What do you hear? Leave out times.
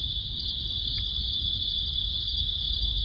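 A steady, high-pitched chorus of night-singing insects.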